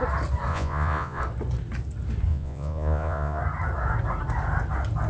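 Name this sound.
chicken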